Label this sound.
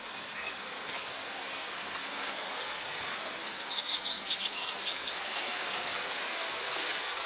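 bird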